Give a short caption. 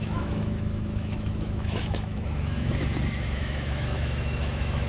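A steady low hum like a motor running.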